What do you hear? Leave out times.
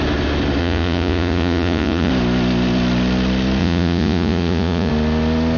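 2019 MV Agusta Brutale RC's three-cylinder engine through an SC Project titanium exhaust, ridden on the road.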